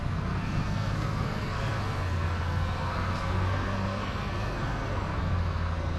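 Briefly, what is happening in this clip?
City street traffic.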